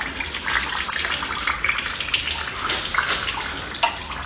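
Used engine oil pouring in a steady stream from a Ford Explorer's open drain-plug hole into a drain pan.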